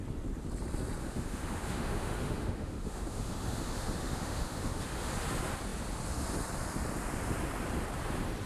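Wind buffeting the microphone with a heavy rumble over the hiss of surf washing up a sandy beach; the surf hiss swells up about a second in and eases off near the end.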